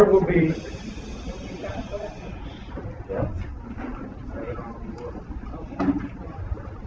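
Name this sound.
speech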